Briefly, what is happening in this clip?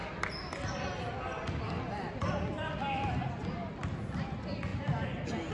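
Basketball being dribbled on a hardwood gym floor, with spectators' and players' voices throughout.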